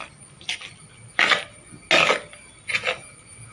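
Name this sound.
spoon and bowl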